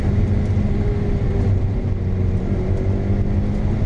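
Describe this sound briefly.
Mazda MX-5 NB's 1.8-litre four-cylinder engine heard from inside the cabin, driven hard on a rally stage. Its pitch climbs under acceleration and drops back through braking and gear changes.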